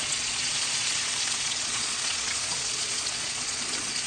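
Tempeh slices frying in hot oil in a wok: a steady sizzle.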